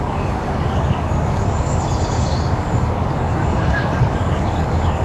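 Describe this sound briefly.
Outdoor ambience: a steady low rumble, with faint, short bird chirps scattered through it.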